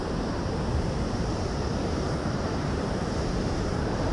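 Ocean surf breaking and washing over a rocky shore in a steady roar of noise, with wind buffeting the microphone.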